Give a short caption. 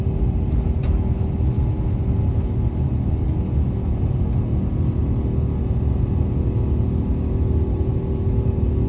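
Airbus A350's Rolls-Royce Trent XWB turbofan engines at take-off power, heard from inside the cabin: a loud, steady low rumble with a constant hum over it.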